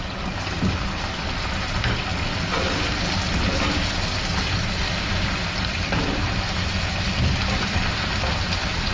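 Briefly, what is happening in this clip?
Red onion, speck and walnuts sizzling in a frying pan over a high flame as splashed white wine boils off (deglazing). A wooden spatula scrapes and taps the pan as it stirs.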